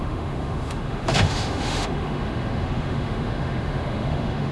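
Freight train cars rolling past over a road grade crossing, a steady low rumble, with one short loud burst of noise about one and a half seconds in.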